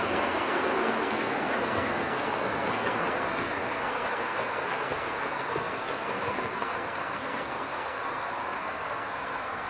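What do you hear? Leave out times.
Model railway train running on track.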